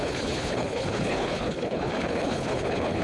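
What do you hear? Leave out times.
Steady rush of water along the hull of a J/30 sailboat heeled and moving fast under sail, with wind buffeting the microphone.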